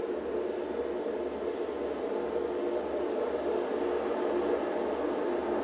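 Steady dense rumbling noise with a faint hum running through it, growing slightly louder near the end: the soundtrack of an art installation standing for a sea storm.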